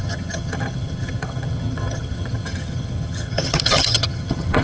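Small metallic clicks and rattles of a nut being tightened by hand onto a battery charger's circuit-breaker terminal, with a cluster of sharper clicks near the end, over a steady low hum.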